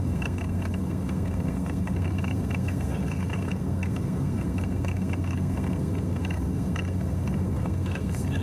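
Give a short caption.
Motorboat under way at cruising speed: the engine runs with a steady low drone, mixed with water noise from the hull and a fast, fine rattle.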